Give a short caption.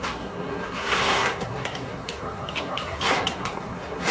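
A metal spoon stirring baking soda into a glass of yogurt, clicking and scraping quickly against the glass.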